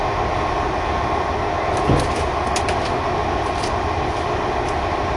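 Train of double-deck coaches hauled by a Class 218 diesel locomotive, running at speed: a steady rolling rumble, with a dull knock about two seconds in and a few short sharp clicks after it.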